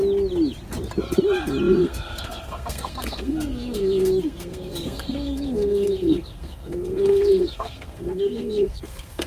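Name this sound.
pigeon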